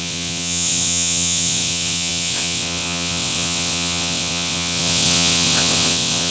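A chorus of cicadas droning in the trees: a steady, high, hissing buzz that swells louder about half a second in and again a little past the middle.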